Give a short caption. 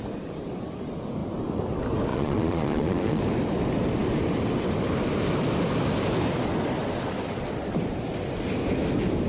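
Ocean surf breaking and washing over a sandy shore, with wind rumbling on the microphone.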